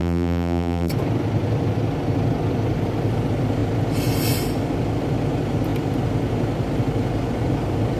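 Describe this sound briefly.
Steady low mechanical hum.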